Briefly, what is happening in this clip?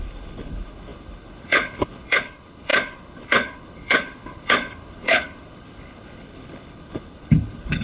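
A hammer striking the steel front suspension at the wheel hub.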